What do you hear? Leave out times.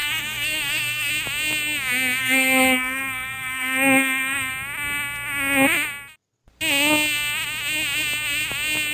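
Mosquito buzzing, a whine that wavers up and down in pitch.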